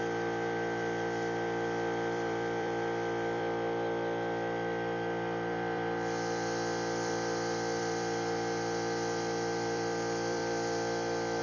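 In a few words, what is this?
spray gun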